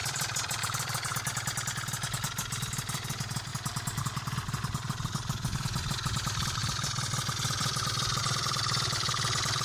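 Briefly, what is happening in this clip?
Piaggio Zip SP scooter's two-stroke engine, with a Malossi 172 cylinder kit, PM59 expansion-chamber exhaust and 35 mm Keihin PWK carburettor, running at idle while it warms up after a cold start. Its speed swells and sags a little.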